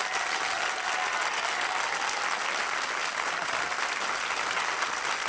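Audience applauding steadily as a band number ends.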